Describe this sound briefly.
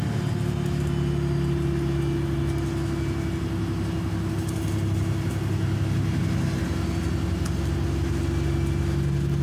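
MAN Lion's City city bus engine idling steadily while the bus stands still, a low even hum.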